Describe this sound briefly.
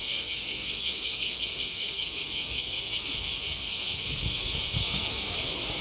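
A chorus of cicadas buzzing steadily with a fast pulsing beat.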